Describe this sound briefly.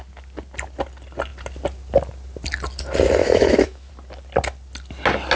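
Close-miked eating of spicy kimchi and noodles: crunching and chewing.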